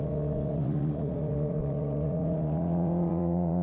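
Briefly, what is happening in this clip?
Honda CB650R's inline-four engine through a loud exhaust, accelerating with rising revs.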